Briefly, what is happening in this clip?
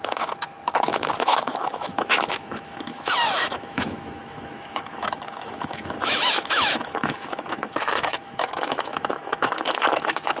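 Hands fitting the 3D-printed plastic parts and steel plates of a model excavator bucket together: a run of light clicks, taps and rattles, with a few short scraping rustles.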